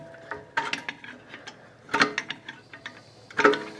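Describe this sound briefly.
Flathead screwdriver clicking and scraping against the star-wheel adjuster of a 2014 Subaru Outback's rear parking-brake shoes, through the access hole in the rotor.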